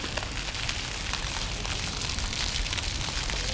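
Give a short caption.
Outdoor street ambience on a walking camera's microphone: wind buffeting the mic as a steady, unsteady low rumble, under a crackling hiss with scattered faint clicks.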